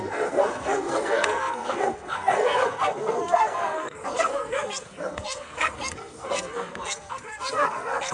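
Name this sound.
dog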